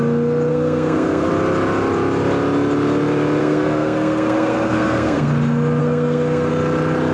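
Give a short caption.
Small-block 360 V8 accelerating from inside the car's cabin.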